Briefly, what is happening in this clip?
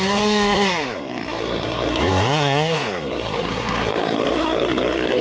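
Stihl 460 chainsaw with a 28-inch bar cutting into the base of a cottonwood trunk at high revs. Its engine pitch repeatedly sags as the chain loads up in the cut and climbs again, easing off briefly a few times before running back up.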